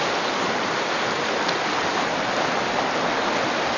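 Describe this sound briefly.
Fast-running river rushing steadily.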